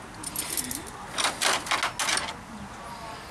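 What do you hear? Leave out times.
Metal clicks and clinks from a cable-pulling pliers tool and hand tools at a bicycle's front derailleur as the gear cable tension is readjusted. They come in several short clusters.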